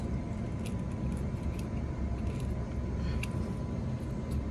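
A few light, scattered metallic clicks of a bolt being handled and fitted by hand, over a steady low rumble.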